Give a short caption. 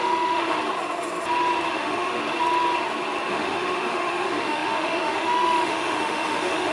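A small lathe runs while a hand-held turning scraper cuts a spinning Delrin rod, peeling it into long stringy shavings.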